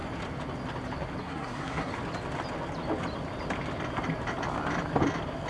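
Railway passenger coaches rolling past, their wheels clicking over the rail joints above a steady rumble.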